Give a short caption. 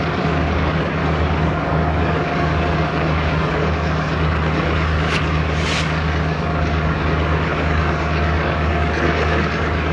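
Diesel-electric locomotives of a freight train passing at low throttle on a downgrade: a steady low engine drone with a throbbing pulse.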